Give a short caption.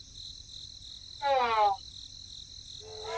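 Toy train sounds.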